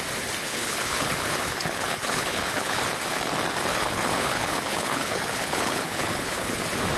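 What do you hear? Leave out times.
Heavy, wind-driven rain pouring down onto a street and pavement in a continuous hiss.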